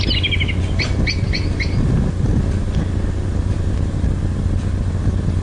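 A songbird's rapid trill falling in pitch, ending about half a second in, followed by a few short separate chirps, over a steady low hum.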